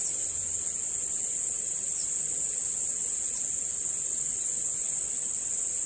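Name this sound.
insects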